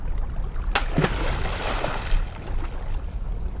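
A large chunk of glacial ice, thrown into shallow sea water, lands about a second in with a sharp smack and a splash that lasts about a second and a half. The chunk breaks into pieces.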